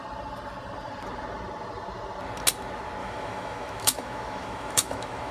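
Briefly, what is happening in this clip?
Spring-loaded desolder pump firing against freshly soldered joints on a circuit board.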